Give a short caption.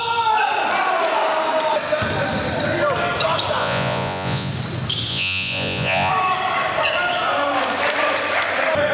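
Live game sound of indoor basketball: a ball bouncing on a hardwood gym floor as players dribble, with players' voices calling out.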